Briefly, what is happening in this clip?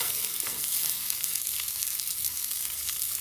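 Sliced red onions and garlic sizzling in hot oil in a stainless steel pot, a steady frying hiss. A wooden spoon stirs them, with scattered scrapes and taps against the pot.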